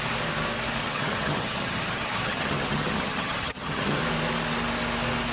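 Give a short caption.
Power tool's sanding disc spinning with a high motor whine and the hiss of steel pipe-wrench parts being ground against it.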